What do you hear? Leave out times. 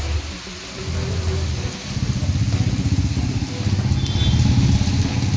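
Heavy rain hissing on a wet city street while traffic passes.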